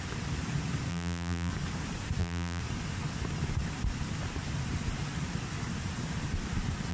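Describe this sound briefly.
Steady rushing of falling water from a small rocky waterfall and rain, with a few sharp ticks.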